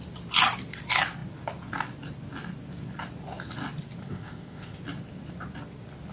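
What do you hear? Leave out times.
A bite of crispy fried samosa pastry.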